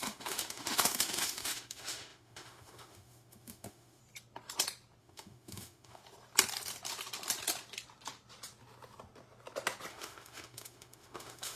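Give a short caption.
Cardboard trading-card hanger box (Topps Series 1 baseball) being handled and torn open. Several bursts of tearing and rustling card stock.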